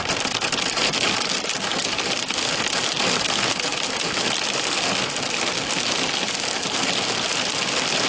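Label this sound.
rain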